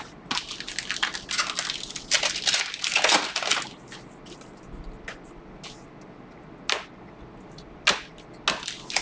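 Crinkling and rustling of a foil Panini Prizm basketball card pack and its cards being handled, in two spells of about four and two and a half seconds with a few single clicks between. Near the end the foil pack is worked open.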